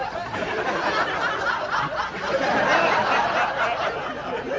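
Studio audience laughing, a dense crowd laugh that swells about halfway through.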